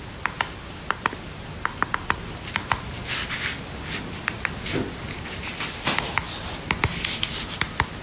Sound effects > Objects / House appliances
Household objects for sound recognition game